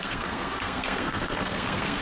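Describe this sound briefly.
Town street ambience: scattered light clicks and knocks over a low hum that slowly grows louder.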